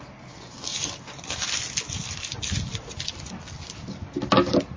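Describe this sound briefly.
Irregular knocks, clatters and scraping from stiff composite panel pieces being handled, pressed together and set down.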